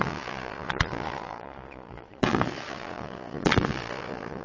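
Aerial firework shells bursting overhead: a string of sharp booms about a second or so apart, each followed by a long fading echo.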